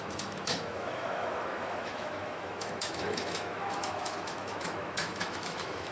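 Elevator car-panel push buttons clicking as a finger presses them again and again, a series of sharp clicks in irregular runs over steady background noise.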